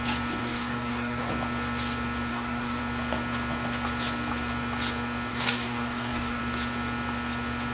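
Steady electrical hum throughout, with a few faint short sniffs and scuffs scattered through it as a Boston Terrier noses at upturned plastic cups.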